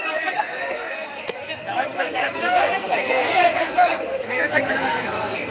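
Many voices talking and calling out over one another at once: the chatter of a group of people gathered close together.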